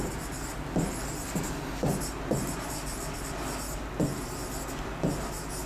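Marker pen writing on a whiteboard: a string of short, irregular scratching strokes as letters are drawn.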